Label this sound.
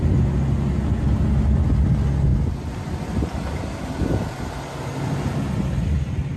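truck engine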